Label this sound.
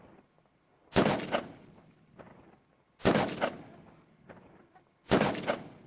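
rifle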